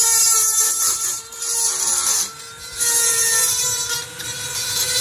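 Corded high-speed rotary tool grinding rust off a metal tailgate frame: the motor's steady high whine runs throughout, with a scratchy grinding hiss in several passes that eases off briefly about a third and halfway through.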